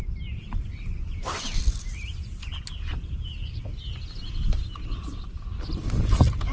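Small birds chirping and singing throughout, over a steady low rumble of wind on the microphone. Two brief louder swishes, about one and a half seconds in and near the end.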